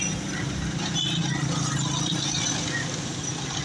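Steady hum of road traffic, with faint voices.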